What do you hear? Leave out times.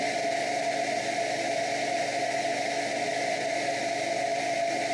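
Steady mechanical hum and hiss of a running motor.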